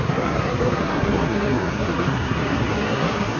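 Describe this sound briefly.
Road traffic: cars and MTA city buses driving past with engine and tyre noise.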